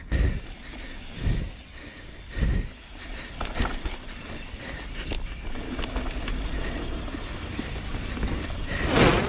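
Canyon Torque CF full-suspension mountain bike rolling fast down a dirt forest trail: a steady rush of tyre and wind noise, with about four dull thumps roughly a second apart from bumps in the trail. A louder rush of noise comes near the end.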